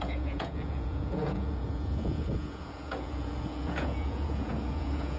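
An engine running at a steady idle, a low hum, with several sharp clicks and knocks over it.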